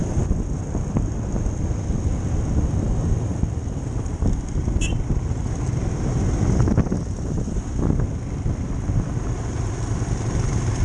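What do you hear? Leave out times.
Motorcycle engine running under way on a rough gravel track, with jolts and rattling from the bumpy surface.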